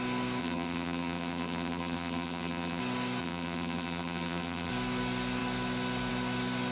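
Steady low hum over a faint hiss from a powered-up Prusa i3 3D printer with its cooling fans running.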